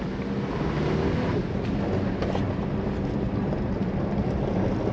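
A 2023 Chevy Colorado ZR2's 2.7-litre turbo four-cylinder running steadily at raised revs in Baja mode, heard from inside the cab, over the rumble of tyres on a gravel dirt road. A few sharp clicks come through the rumble.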